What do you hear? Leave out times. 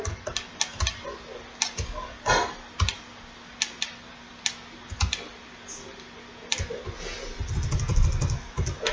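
Computer mouse and keyboard clicking in scattered, irregular taps over a faint steady hum.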